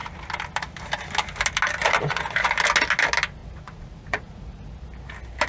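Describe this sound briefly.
Bursts of clinking, rattling and scraping from hands pulling and handling a salt spreader's wiring harness against a truck's steel frame.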